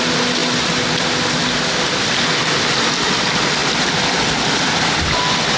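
Steady rushing of river water flowing over rocks.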